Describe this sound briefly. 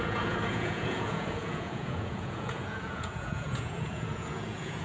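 Busy street-market ambience: many people's voices over steady traffic noise.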